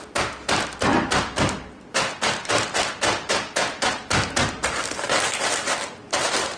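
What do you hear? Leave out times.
Marie biscuits being crushed in a zip-lock plastic bag with a tin can.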